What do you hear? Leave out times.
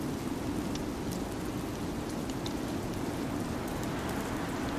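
Steady, unbroken rushing noise of a winter-storm ambience, with faint scattered light ticks.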